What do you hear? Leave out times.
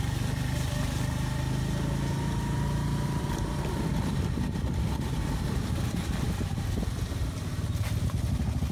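Motorcycle engine running steadily while riding, a loud low rumble with a thin steady whine above it throughout.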